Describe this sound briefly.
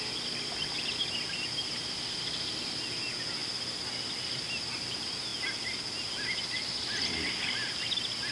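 Bush ambience.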